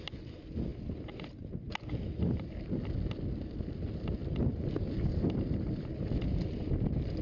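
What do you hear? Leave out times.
Norco Storm hardtail mountain bike running fast down a dirt trail: a steady low rumble of knobby tyres and wind on the microphone, with scattered clicks and rattles from the bike over small bumps.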